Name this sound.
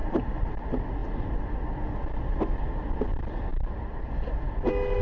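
car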